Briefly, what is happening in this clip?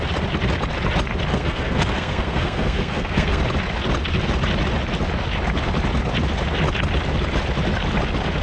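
Continuous loud rumbling noise of a mobility scooter ride over a rough country path: wind buffeting the action camera's microphone mixed with the jolting of the ride.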